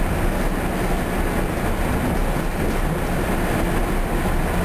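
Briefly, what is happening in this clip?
Steady running noise of a Bombardier BiLevel rail coach moving at speed, heard from inside the car: an even rumble and rush from the wheels on the track.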